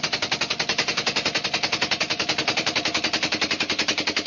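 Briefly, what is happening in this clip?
Old single-cylinder stationary diesel engine running steadily under load, driving a water pump. Its exhaust fires in a rapid, even chug of repeated knocks.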